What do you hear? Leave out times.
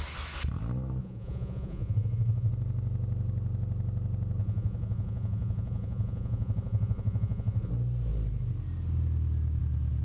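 Subaru Outback boxer engine running through a straight-piped exhaust with the muffler and resonator cut off.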